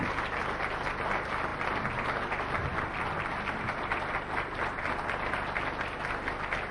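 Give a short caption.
Audience applauding.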